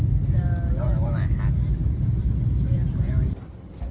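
Steady low rumble of airliner cabin noise in flight, with a voice briefly heard over it. The rumble cuts off suddenly near the end.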